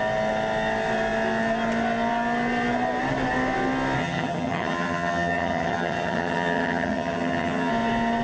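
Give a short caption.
Peugeot 206 GTi rally car's four-cylinder engine heard from inside the cockpit at speed on a stage.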